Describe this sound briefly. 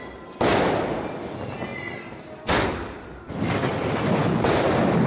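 Leo Fireworks 'Focus' 30-shot fireworks cake firing.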